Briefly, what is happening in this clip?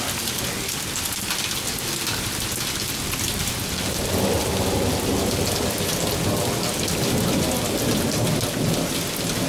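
Steady rain falling during a thunderstorm, with thunder rumbling low underneath.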